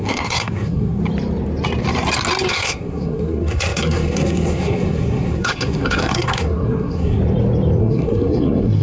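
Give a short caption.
Stainless steel plates, bowls and a spoon clinking and clattering now and then as they are handled and set down.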